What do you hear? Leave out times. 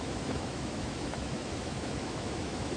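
River rapids: white water rushing over and between boulders, a steady, even rushing noise.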